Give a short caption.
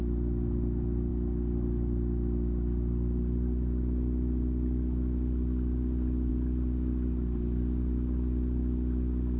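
Small motor boat's engine running steadily at an even speed, with no change in pitch.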